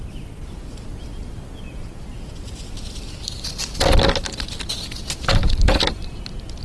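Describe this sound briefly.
Dry leaf litter and twigs rustling and crackling in several separate bursts.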